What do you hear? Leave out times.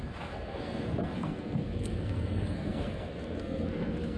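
Wind buffeting the microphone over a steady low rumble and water noise aboard a small fishing boat.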